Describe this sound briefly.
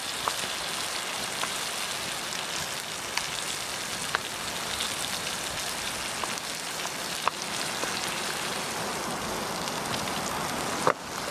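Food sizzling in a pan over a campfire: a steady hiss with scattered sharp crackles from the fire.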